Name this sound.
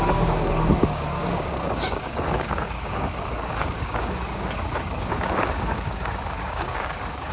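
jeep engine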